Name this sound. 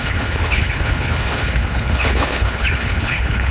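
bird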